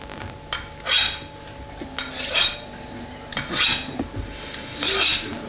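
Knives drawn along sharpening steels in slow, separate rasping swipes, about five of them, one every second and a half or so.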